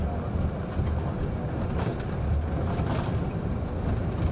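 Steady low rumble of a tour bus's engine and road noise, heard from inside the cabin while it drives.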